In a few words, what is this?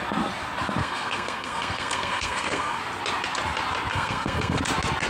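fidget toys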